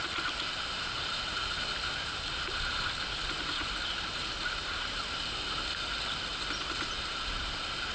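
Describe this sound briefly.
Steady outdoor ambience: a low rumble under a steady high-pitched drone, with a few faint clicks.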